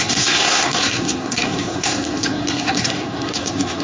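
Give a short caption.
Baking paper being unrolled, pulled and rustled over a metal baking tray.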